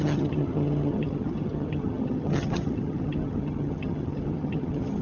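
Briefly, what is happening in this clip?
Car interior noise as the car pulls away and speeds up.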